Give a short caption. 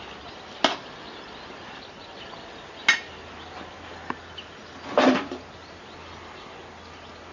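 A quiet background broken by about a dozen scattered short, sharp clicks.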